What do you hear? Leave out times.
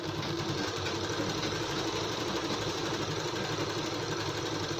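Sewing machine running steadily at speed, stitching a blouse side seam as the cloth is fed under the needle.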